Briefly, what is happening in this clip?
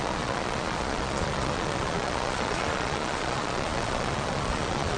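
Heavy rain pouring steadily: a dense, even hiss that does not change.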